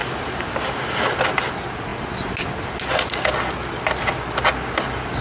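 Several sharp clicks and light knocks starting about halfway in, a hand handling hard parts around a motorcycle's frame and air box; the first click is the loudest, followed by a quick run of three or four and then a few softer ones.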